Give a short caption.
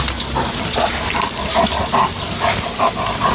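German shepherd digging in loose soil with its front paws: uneven scratching and scraping of earth, with scattered sharp ticks of clods and grit.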